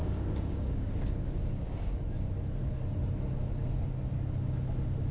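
A road vehicle driving: a steady, loud low rumble of engine and road noise.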